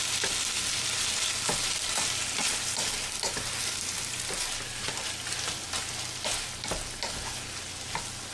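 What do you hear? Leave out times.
Chicken and vegetables in teriyaki sauce sizzling in a frying pan as they are stirred, with a spatula clicking and scraping against the pan at irregular intervals.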